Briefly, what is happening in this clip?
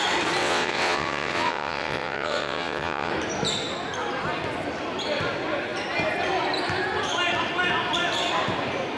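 Live gym sound of a basketball game: a basketball dribbling on the hardwood court.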